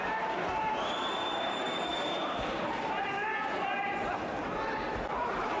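Boxing arena crowd shouting and cheering, many voices overlapping in a large hall, with a high steady tone held for over a second about a second in.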